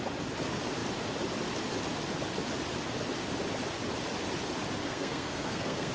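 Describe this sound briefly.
Stream pouring down a small waterfall over rock: a steady, loud rush of water.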